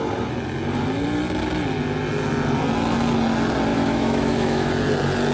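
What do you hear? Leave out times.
Race trucks' engines running hard at high revs around a mud track.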